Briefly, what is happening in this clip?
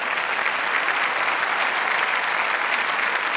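Studio audience applauding steadily: many hands clapping in a dense, even patter.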